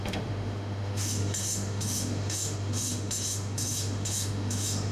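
Kitchen knife being honed on a steel: quick scraping strokes of blade against rod, about three a second, each with a light metallic ring, beginning about a second in.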